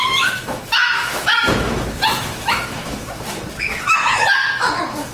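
Several Japanese Chin dogs barking and yipping in short, high calls one after another, excited by their owner coming in the door.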